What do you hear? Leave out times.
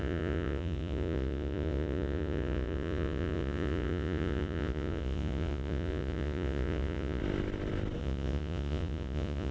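Motorcycle engine and exhaust heard from the rider's seat while riding.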